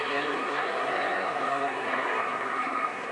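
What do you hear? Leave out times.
Propeller engine of a radio-controlled model airplane flying past.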